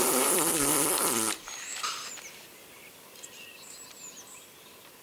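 A long, loud fart sound with a wavering pitch that cuts off abruptly about one and a half seconds in. Faint bird chirps follow.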